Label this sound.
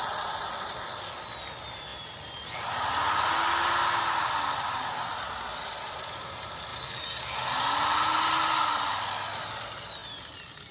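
electric drill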